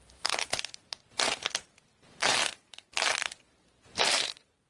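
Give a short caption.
Fruit-shaped clay squishies being squeezed by hand, their coloured shells cracking and peeling off the white filling with a crisp crackling crunch.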